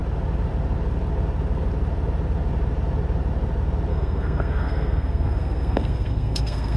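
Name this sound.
truck engine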